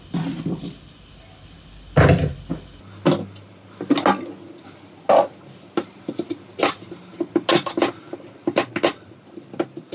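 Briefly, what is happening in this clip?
Kitchen knife cutting apples on a cutting board: sharp, irregular knocks of the blade striking the board, coming in quick runs with short pauses between.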